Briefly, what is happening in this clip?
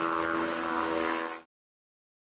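A steady motor-like hum made of several even tones.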